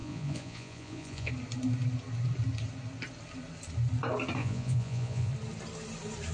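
Ginger-garlic paste being scraped from a bowl and stirred with a spoon into onions frying in an aluminium pressure cooker: light sizzling with clinks and scrapes on the pot, and one louder knock a little past halfway.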